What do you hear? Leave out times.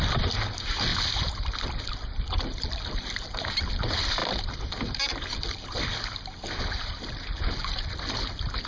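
Lake water rushing and splashing along the hull of a Sunfish sailboat under way, in uneven surges. Wind buffets the microphone as a low rumble.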